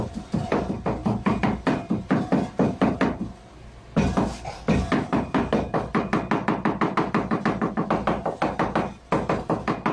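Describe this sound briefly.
Kitchen knife rapidly chopping boiled banana blossom on a cutting board.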